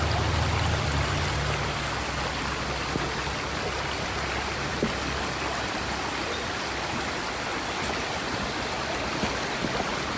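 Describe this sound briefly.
Running water of a forest stream, a faint steady rushing.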